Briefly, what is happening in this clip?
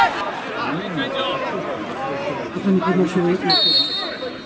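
Players calling and shouting on an outdoor football pitch.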